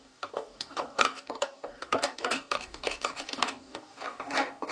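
Screwdriver scraping and clinking against a lawnmower engine's housing while caked grass and dirt are picked out from around the cooling fins: a quick, irregular run of scrapes and taps.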